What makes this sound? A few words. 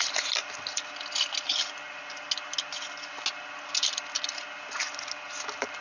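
cardboard envelope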